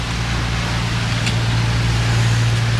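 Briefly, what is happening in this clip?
Motor yacht's engine running steadily under way, a constant low hum, with a steady rushing noise of wind and water over it.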